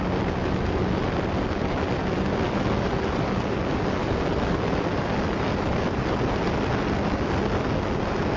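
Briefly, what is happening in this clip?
F1600 formula race car's four-cylinder engine heard from on board, running hard at high revs.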